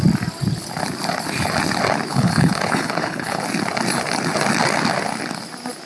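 Kung fu whip chain swung through the air, with one loud whoosh close by about four and a half seconds in, then fading away.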